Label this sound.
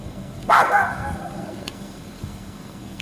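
dog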